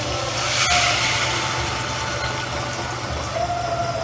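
Hot water being poured into a pan of fried chickpeas and mashed potato, a pouring rush that is strongest in the first couple of seconds and then dies down.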